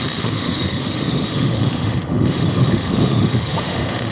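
Fishing reel being cranked in steadily, its gears giving a rapid, even ratcheting whir.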